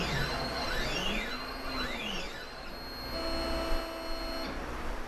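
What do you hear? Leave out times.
Stepper motors of a Langmuir Crossfire CNC plasma table driving the gantry and torch head through a dry run with the torch off.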